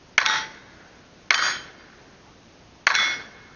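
Four .22 LR shots from a Browning Buck Mark pistol at uneven intervals, roughly a second apart. Each shot is followed by the brief metallic ring of a hit steel target plate.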